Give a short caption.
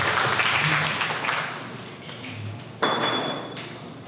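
Audience applauding.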